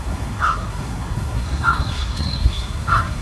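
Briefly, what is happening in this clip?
Wild birds calling from the trees.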